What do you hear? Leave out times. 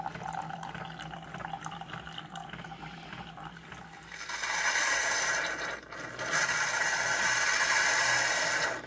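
Keurig 2.0 coffee maker brewing: a steady pump hum under coffee streaming into the cup.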